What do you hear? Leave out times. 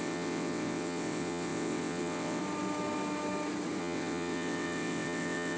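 CNC router running steadily as it cuts wood cabinet panels, its spindle and dust extraction making a continuous loud noise with a constant hum. Higher whining tones come and go as the cutter works.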